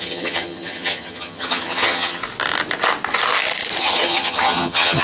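Crinkling of a small plastic packet and light clicks and taps from a plastic dropper bottle of hobby paint being handled while a mixing ball is put into it.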